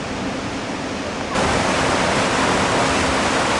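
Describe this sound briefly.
Water rushing and churning through the gates of a river dam, a steady noise.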